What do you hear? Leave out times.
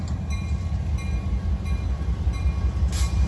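CSX freight train with a GE CW40-9 and an EMD SD70AC diesel locomotive rumbling past, the engines' low throb over the rolling of the cars.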